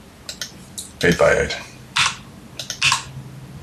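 A handful of separate keystrokes on a computer keyboard, typing in numbers.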